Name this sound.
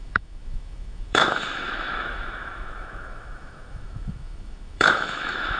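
shotgun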